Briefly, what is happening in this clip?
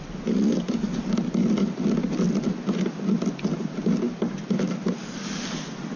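Hand screwdriver turning a machine screw down into fiberglass to hold a compass base.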